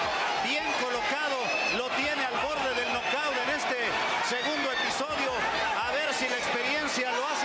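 Male Spanish-language TV boxing commentator talking over steady crowd noise in the arena.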